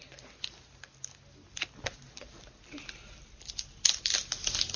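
A Hershey's milk chocolate bar wrapper being torn open and crinkled by hand, with scattered small crackles that grow busier and louder near the end.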